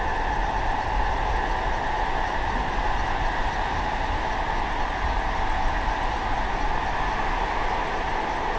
Soundscapes > Urban
wind through the antennas day ambience 2
Northern Cross Radio Telescope ambience recorded with zoom h6 at Medicina Radio Observatory
ambience, field-recording, day, telescope, antenna